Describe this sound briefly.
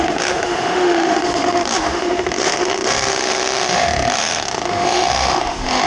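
Small 80cc two-stroke dirt bike being ridden hard, its engine revving up and down over and over as the throttle and clutch are worked, with some clatter.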